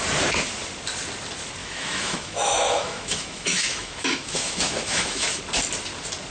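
Small objects handled and set down on a floor mat: a few faint clicks and knocks, with a short hiss about two and a half seconds in.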